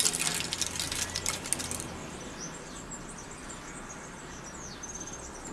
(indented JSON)
{
  "title": "Via Porta della Croce, Serra De Conti AN, Italia - Wheelbarrow Resonance",
  "date": "2018-05-26 15:30:00",
  "description": "You can hear nice sounds obtained by falling leaves on a wheelbarrow and the results are quite interesting.\n(binaural: DPA into ZOOM H6)",
  "latitude": "43.54",
  "longitude": "13.04",
  "altitude": "208",
  "timezone": "Europe/Rome"
}